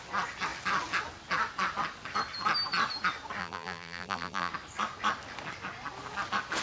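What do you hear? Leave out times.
A flock of domestic ducks quacking almost without pause, many overlapping calls.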